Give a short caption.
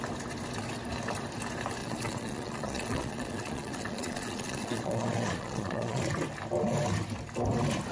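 Colormaq LCA12 top-loading washing machine filling with water: a steady rush of water running in through the dispenser into the drum.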